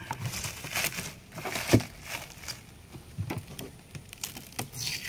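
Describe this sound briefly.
Adhesive packing tape being torn off and thick cardboard packaging being pulled open and handled.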